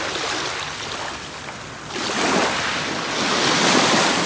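Rushing, surf-like noise that swells and fades twice: the first swell eases off about one and a half seconds in, and the second builds again to its loudest near the end.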